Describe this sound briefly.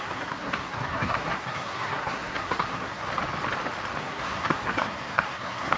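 Wind rushing and crackling over the phone microphone while riding a motor scooter at road speed, with the scooter's own running and road noise mixed in underneath.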